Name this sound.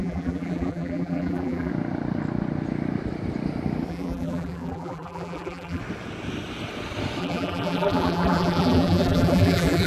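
vehicle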